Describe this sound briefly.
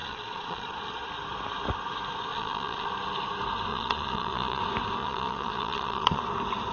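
Swimming-pool water heard through a submerged camera: a steady, muffled rush that slowly grows louder as the swimmer comes closer.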